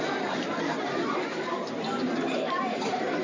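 Indistinct chatter of many overlapping voices in a large room.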